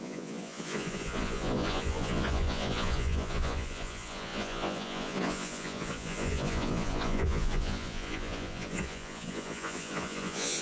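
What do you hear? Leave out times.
Mountain bike ridden downhill on a snow-covered forest trail: tyres hissing and crunching through snow and the bike rattling over bumps, with low wind rumble on the action camera's microphone that swells several times.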